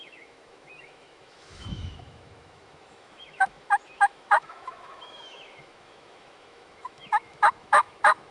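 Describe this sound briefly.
Turkey yelping.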